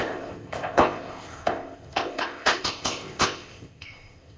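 Man panting hard in a run of quick, noisy breaths, coming fastest in the middle, as he recovers from straining in an isometric squat hold against an immovable bar. A short high squeak about four seconds in.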